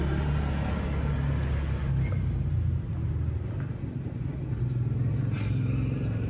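A motor running steadily nearby, a low rumble with a constant hum.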